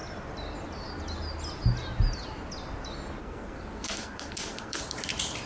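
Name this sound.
parchment paper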